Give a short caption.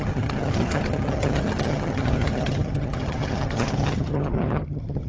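1968 Bombardier tracked snow machine running and working as it shoves a deep pile of snow with its front plow blade, the engine's pitch rising and falling under the load.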